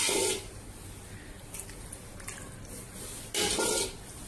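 A metal ladle knocking and scraping against a metal pan while sauce is scooped and poured over pasta: two sharp clatters, one just after the start and one near three and a half seconds in, each with a short scrape after it.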